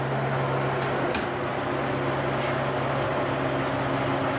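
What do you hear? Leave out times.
Steady machine hum from the sweets workshop's equipment, a motor or fan drone with a low even tone.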